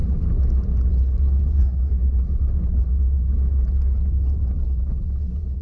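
Wind buffeting the microphone of a camera on a gravel bike ridden at about 18 mph, a heavy low rumble, with tyre noise through wet mud and gravel and a few small ticks. It fades out near the end.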